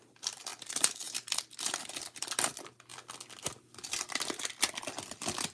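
A 2022 Bowman baseball card pack's wrapper crinkling in a dense run of sharp crackles as it is handled and torn open.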